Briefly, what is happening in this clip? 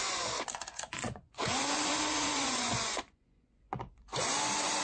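Cordless drill-driver backing out screws from a hand dryer's housing.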